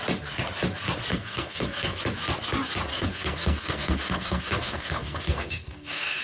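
Latex balloon being stretched and worked between the hands before inflating, making rapid squeaky rubbing strokes, about four a second. Near the end there is a short hissing rush.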